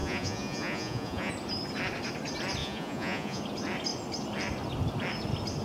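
A waterbird calling in a steady series of short, quack-like notes, a little under two a second, with small birds chirping high above it.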